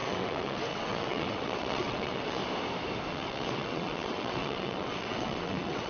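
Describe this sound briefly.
A train passing on the JR Hokuriku Main Line.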